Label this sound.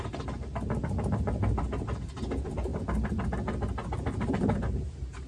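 paintbrush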